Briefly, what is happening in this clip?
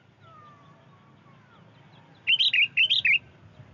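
Caged sooty-headed bulbul singing.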